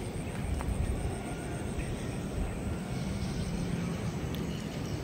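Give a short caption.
Outdoor background noise: a steady low rumble with a few short clicks.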